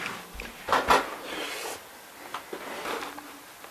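Handling noise as things are moved about: a pair of sharp knocks about a second in, then quieter rustling and light clatter.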